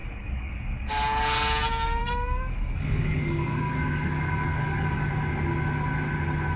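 Dark sound-design soundtrack. A low rumble runs under a shrill, whistle-like tone with hiss; the tone starts about half a second in, rises slightly for about two seconds and stops. After that comes a steady drone of held humming tones, with a soft blip about every two seconds.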